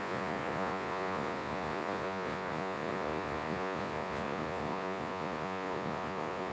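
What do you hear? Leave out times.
Small mountain creek running steadily, an even rush of water over its bed.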